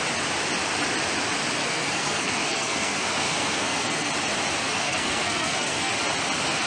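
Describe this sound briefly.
Waterfall rushing, a loud steady noise of falling water.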